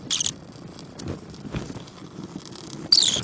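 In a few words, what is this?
pencil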